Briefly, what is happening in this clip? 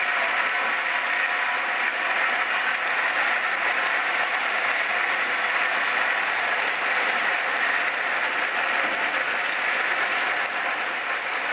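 Crushed-rock ballast rattling and scraping in a steady, rain-like rush as a railcar-mounted plow blade pushes and spreads it along the track.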